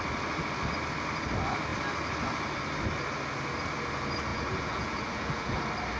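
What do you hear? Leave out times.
Isuzu FTR truck's diesel engine running with wind and road rush while driving, heard from inside the cab.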